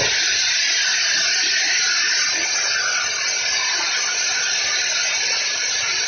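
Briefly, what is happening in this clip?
Large vertical band saw running and ripping teak planks lengthwise, a loud steady hiss of the blade cutting through the wood.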